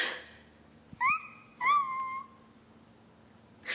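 A girl's exaggerated fake crying: two loud sobbing gasps at the start, then two short, high, squeaky rising whimpers a second or so in, and another gasping breath near the end.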